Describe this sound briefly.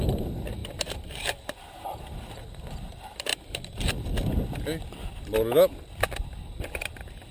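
Wind buffeting an open-air camera microphone: an uneven low rumble that swells and drops throughout. Sharp clicks and knocks break through now and then.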